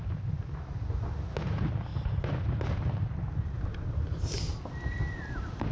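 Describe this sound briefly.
Distant fireworks going off: about seven sharp bangs and pops at irregular intervals.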